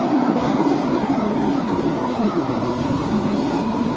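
Diesel engine of road-paving machinery running steadily.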